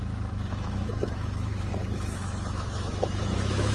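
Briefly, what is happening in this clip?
Benelli TRK 502 X adventure motorcycle's parallel-twin engine running steadily as the bike rides into a shallow river ford.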